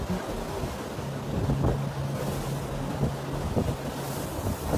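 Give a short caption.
Storm wind buffeting the microphone over heavy surf crashing and washing across a flooded floor, with many short sharp knocks and a faint low hum underneath.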